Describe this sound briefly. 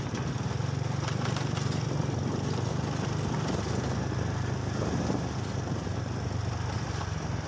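Small motorcycle engine running steadily.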